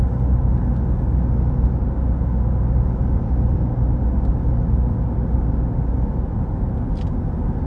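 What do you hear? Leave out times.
Steady road and engine noise heard inside a moving car's cabin.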